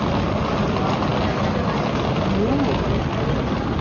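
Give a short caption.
Crowded shopping-arcade ambience: a steady rumble and murmur of passers-by.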